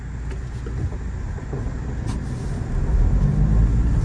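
Motor vehicle on the road: a low engine and road rumble that grows louder and steps up about three seconds in.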